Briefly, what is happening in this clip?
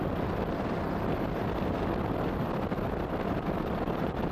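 2007 Triumph America's 865cc parallel-twin engine running steadily at cruising speed, mixed with heavy wind rush on a helmet-mounted microphone.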